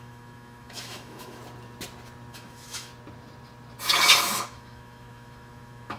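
Steel pliers clicking and scraping against a firebrick as a freshly silver-soldered tube is lifted off. About four seconds in comes one loud, brief rush of noise, with a couple of faint clicks later, over a steady electrical hum.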